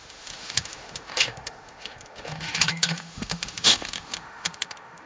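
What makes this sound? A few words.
wood fire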